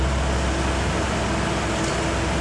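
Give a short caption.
Heavy diesel engines running with a loud, steady low rumble as a truck drives past.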